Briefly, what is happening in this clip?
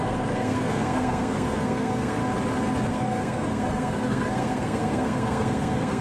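Cog railway railcar running uphill, heard inside the passenger car: a steady diesel and gear drone with several held tones.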